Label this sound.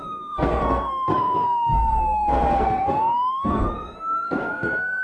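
siren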